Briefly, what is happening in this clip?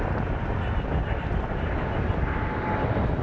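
Boeing 787's Rolls-Royce Trent 1000 turbofans on final approach, a whine that slowly falls in pitch as the airliner draws nearer, over a steady low rumble of wind on the microphone.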